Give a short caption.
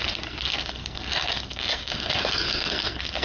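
Parchment paper crinkling faintly and irregularly as its edges are folded and crimped by hand, sealing a fish en papillote packet shut.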